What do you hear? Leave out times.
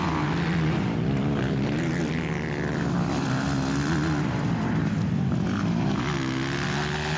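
Several MX2 motocross bikes racing, their engines revving up and dropping back again and again as the riders accelerate, shift and ease off, with more than one bike heard at once.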